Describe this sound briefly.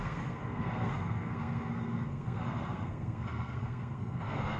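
A steady low hum.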